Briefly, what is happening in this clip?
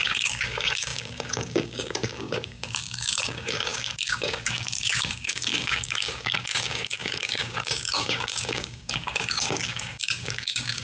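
Crunching and chewing of crispy fried chicken, Kyochon Honey Combo wings and drumsticks, eaten by hand: a steady run of sharp crackles as the coating is bitten and chewed.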